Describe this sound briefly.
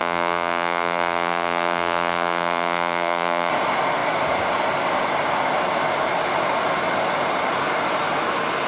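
Handheld hair dryer running steadily, blowing hot air to soften the adhesive holding a laptop's display panel.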